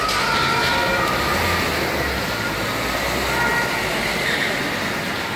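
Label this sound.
police siren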